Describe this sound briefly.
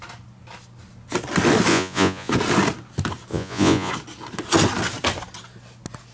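Carded Hot Wheels cars in plastic blister packs being handled and shuffled, with plastic and card rattling and rustling.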